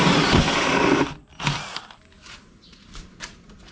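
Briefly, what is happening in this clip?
Electric drill with a hole saw cutting through a white-faced plywood board.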